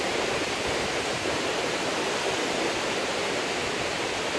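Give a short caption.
Surf breaking along a sandy beach, a steady, even rushing wash.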